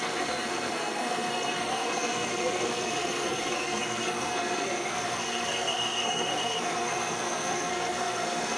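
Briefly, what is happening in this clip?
Bench grinder running, with a piece of metal held against its grinding wheel: a steady, even grinding sound with a constant motor whine, a higher squeal coming and going as the pressure on the wheel changes.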